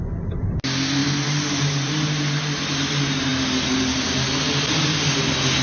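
Car interior road noise for about a second, then a sudden cut to a modified pulling tractor's engine running loud and steady at full power as it drags a weight sled down an indoor pulling track.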